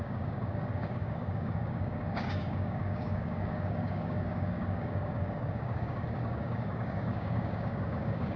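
Diesel locomotive engine running with a steady low drone as the locomotive slowly approaches. A short faint click comes about two seconds in.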